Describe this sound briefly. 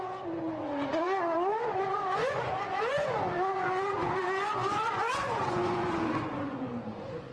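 2.4-litre Mercedes-Benz V8 of a 2008 McLaren MP4-23 Formula One car at very high revs, its note rising and falling again and again with quick gear changes as it is driven through bends.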